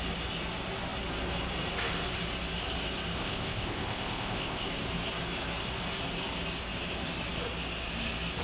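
Running Okuma MB-5000H machining cell with its Fastems pallet stacker: a steady hiss with a low hum beneath and no distinct knocks.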